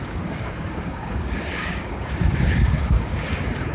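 Wind buffeting the microphone of a camera carried on a moving bicycle, a low rumble that swells in uneven gusts about two and a half seconds in.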